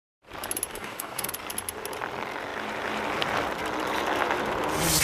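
After a second of silence, mountain bike rear hubs tick in a quick run of clicks as the wheels freewheel. This gives way to a steady background hubbub that grows slightly louder.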